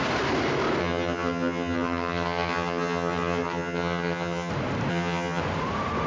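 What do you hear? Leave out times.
GhostRider wooden roller coaster train running along its wooden track: a loud, steady rail rumble.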